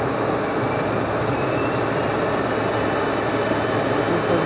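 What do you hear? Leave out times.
Steady flight-deck noise of an ATR 42-500 turboprop, its engines and propellers running.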